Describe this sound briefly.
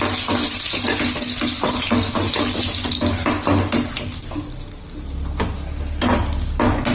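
Raisins and cashews sizzling in hot ghee in an aluminium kadai, with a metal spoon scraping and tapping the pan as they are stirred.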